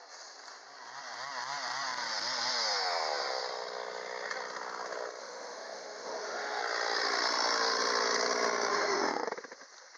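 Two-stroke chainsaw cutting wood, its engine revving up and down through the cuts and then dropping off suddenly about nine seconds in.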